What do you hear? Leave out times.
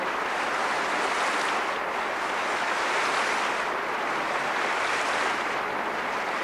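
Large audience applauding steadily.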